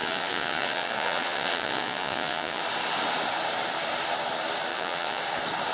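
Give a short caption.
ATR 72 twin-turboprop's engines and propellers running at taxi power as it rolls past: a steady drone with a high whine.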